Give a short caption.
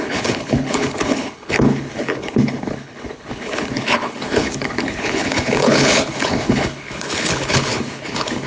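Scissors cutting through a cardboard box and its packing tape: irregular snips, scrapes and rustling of the cardboard.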